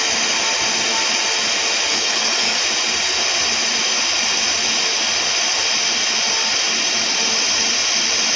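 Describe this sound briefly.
TIG welding arc on carbon steel pipe, a steady high-pitched hiss with a faint hum beneath it, running without a break.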